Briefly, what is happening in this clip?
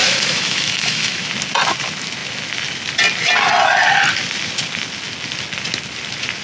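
A spatula scraping and scooping jambalaya out of a hot cast iron skillet onto a plate, in two spells of scraping with a few sharp clicks of utensil on metal, over the faint sizzle of the freshly cooked food.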